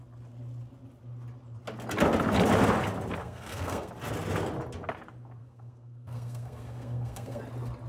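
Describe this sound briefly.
Small electric cement mixer running with a steady hum as its drum turns.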